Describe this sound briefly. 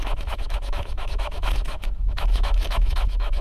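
Ferro rod scraped again and again with a metal striker, a run of rasping strokes throwing sparks at paper tinder, over a steady low rumble. The rod is brand new and hard to spark, and the tinder does not catch.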